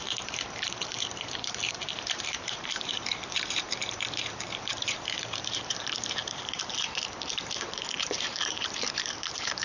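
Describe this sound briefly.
Virginia opossum chewing food with its mouth open, close up: a fast, continuous run of wet clicks and smacks.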